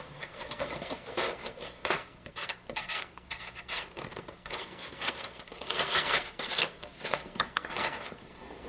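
Thin cardstock rustling and scraping against a foam-board fuselage as it is handled, wrapped around and pinned in place: irregular short scratchy rubs.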